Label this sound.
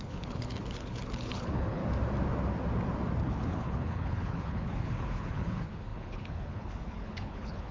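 traffic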